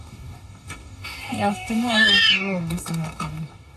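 A toddler's whining cry, one drawn-out wordless wail that rises and falls, loudest in the middle and lasting about two seconds.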